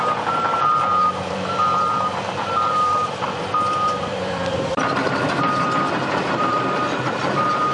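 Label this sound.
backup alarm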